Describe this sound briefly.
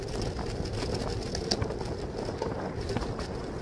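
Wind and road rumble picked up by a bicycle-mounted camera while riding.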